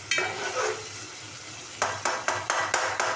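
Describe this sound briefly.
Chicken frying in oil and yogurt masala in a metal pot (the bhuna stage) sizzles, while a metal spatula stirs and scrapes against the pot in quick, repeated strokes.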